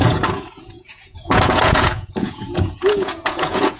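Hard plastic toy truck clattering and knocking against a cardboard box and concrete as it is handled, with the loudest burst of knocks about one and a half seconds in.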